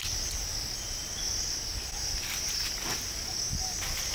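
Steady high-pitched chorus of insects shrilling, with a low rumble and a few light clicks.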